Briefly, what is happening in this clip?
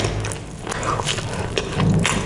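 Close-miked eating: biting and chewing food, with many irregular sharp crunchy clicks and mouth sounds.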